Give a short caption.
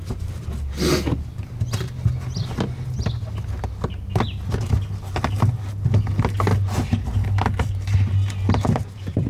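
Soundproofing mat over a car's fuel-pump access plate being cut through and peeled away by hand: irregular scraping, ripping and tapping, over a steady low hum.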